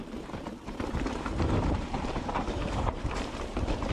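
Wind buffeting the microphone: a rough, rumbling noise that grows stronger about a second in.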